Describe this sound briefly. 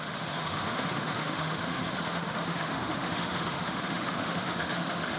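Powerboat engine running at idle with a steady low hum under an even hiss.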